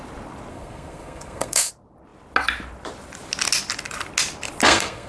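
Black plastic lipstick case handled and opened: a string of sharp plastic clicks and taps, with a loud click just under two seconds in and the loudest near the end, over a low steady hiss.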